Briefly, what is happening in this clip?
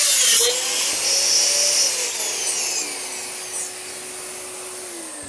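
Mafell DD40 dowel boring machine switched on, its motor starting abruptly with a high whine as it bores the dowel holes.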